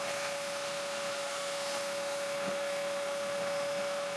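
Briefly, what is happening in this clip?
An electric motor running steadily.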